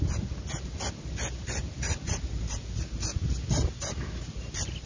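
Aerosol spray paint can hissing in many short, quick spurts, several a second.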